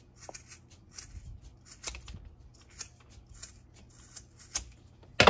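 Scissors snipping again and again through a paracord cobra weave wrapped around a cable: a quick run of short, sharp cuts, with one much louder clack near the end.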